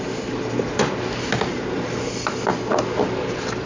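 Irregular sharp clicks and taps of a hand tool backing out a Torx screw from the plastic cabin air filter pan, about seven in under three seconds, over a faint steady hum.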